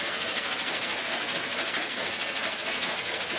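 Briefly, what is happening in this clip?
Kue-Ken rock crushing plant running.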